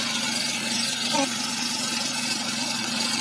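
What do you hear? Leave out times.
A small engine running steadily with an even hum.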